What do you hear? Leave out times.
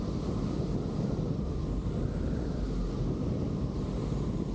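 Wind rushing and buffeting over the microphone of a tail-mounted camera on a Piper J3 Cub, with the Cub's 65-horsepower engine running underneath, as the plane flies just above the runway on a crosswind landing. The noise is loud and steady throughout.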